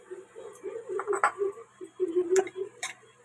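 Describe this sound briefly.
Metal spoon clinking and scraping against cooking utensils, with a few sharp clinks.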